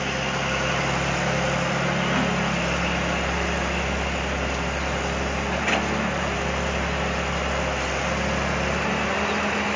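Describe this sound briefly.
Heavy truck diesel engine idling steadily.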